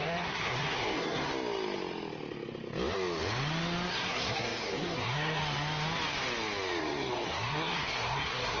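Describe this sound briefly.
Stihl MS660 Magnum two-stroke chainsaw cutting through a felled log, its engine revved up and let down again and again. It settles back to a quieter idle briefly several times.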